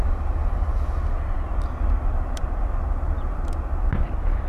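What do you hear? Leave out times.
Airbus A330-300 jet engines at takeoff power: a steady deep rumble with a broad hiss above it that slowly fades as the airliner rolls, lifts off and climbs away.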